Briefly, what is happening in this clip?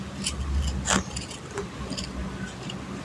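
Large scissors snipping through white felt, a series of faint, irregular snips, often several in quick succession.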